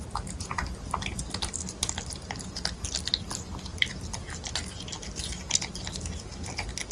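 A cat chewing soft, chopped beef and cheese stew, a quick irregular run of small wet clicks and smacks.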